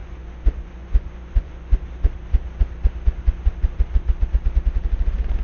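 Male ruffed grouse drumming: deep wing-beat thumps, slow at first and speeding up into a fast whir that stops shortly before the end, the male's territorial display.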